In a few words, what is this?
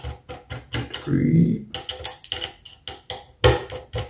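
screwdriver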